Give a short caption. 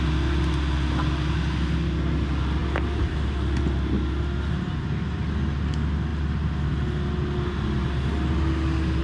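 Volvo ECR58D mini excavator's diesel engine running steadily as it digs, its hum wavering a little as the hydraulics work.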